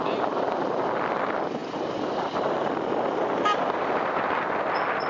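Motorcycle riding at low speed, its engine under a steady rush of wind noise on the microphone, with a single short horn toot about three and a half seconds in.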